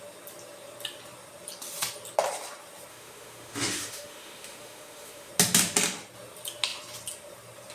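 Steel dishes and utensils being handled, clattering in a few short bursts about one and a half, three and a half and five and a half seconds in, over a faint steady hum.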